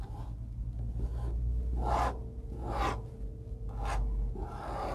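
Plastic spatula scraping and rubbing coir fibre absorbent across a tabletop, working it into a cooking-oil spill in a series of short scratchy strokes, about one a second.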